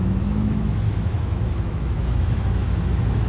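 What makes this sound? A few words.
traffic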